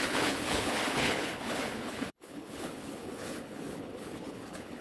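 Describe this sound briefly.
Thin plastic shopping bags crinkling and rustling in irregular bursts as goods are taken out of them and handled.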